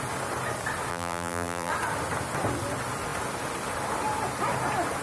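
Heavy rain mixed with hail pelting a muddy dirt yard: a steady, dense patter.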